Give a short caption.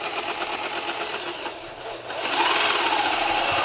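Electric drill with a 7/8-inch spade bit boring a hole through the side of a plastic 55-gallon food-grade barrel.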